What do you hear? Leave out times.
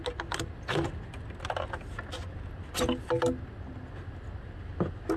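Hand tools clinking and tapping on metal parts in a car's engine bay: scattered sharp clicks.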